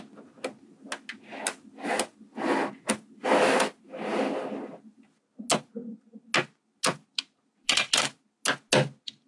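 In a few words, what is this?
magnetic balls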